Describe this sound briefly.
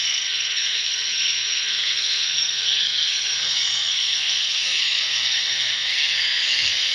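Sound-equipped HO-scale model of the Union Pacific 8500-class gas-turbine locomotive giving out its turbine sound.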